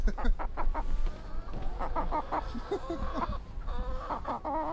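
A black hen clucking while held in a person's arms, a few wavering calls in two runs from about two seconds in, over a steady low wind rumble on the microphone.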